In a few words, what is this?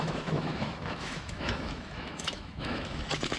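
airsoft gun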